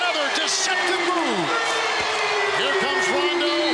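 Basketball shoes squeaking on a hardwood court over arena crowd noise: several short squeaks that rise and fall in pitch, with a long steady tone sliding slowly lower in pitch underneath.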